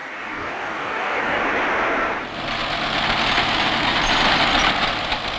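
Steady rushing machinery noise with no clear pitch. About two seconds in it jumps to a louder, hissier sound.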